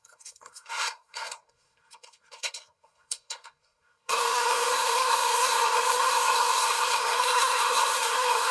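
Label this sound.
wood lathe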